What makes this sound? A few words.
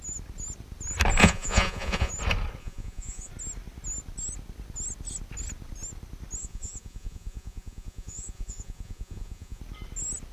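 nestling bird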